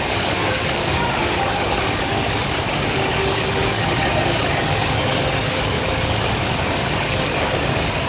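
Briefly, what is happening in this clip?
Steady urban background noise with a car engine running close by, an even wash of sound with no sharp events.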